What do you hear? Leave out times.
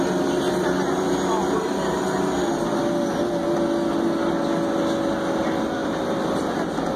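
Crown Supercoach Series 2 school bus's diesel engine running under way, heard from inside the cabin as a steady whine.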